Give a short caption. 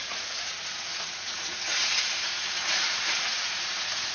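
Masala-marinated fish frying in hot coconut oil in a pan.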